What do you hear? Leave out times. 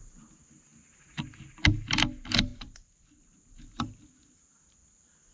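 Insects droning with a steady high buzz.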